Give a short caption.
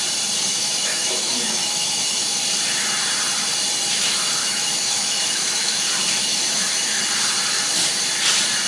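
Thin stream of water running from a bathtub faucet, a steady hiss, with scattered short ticks and splashes as the stream hits the bird and the tub.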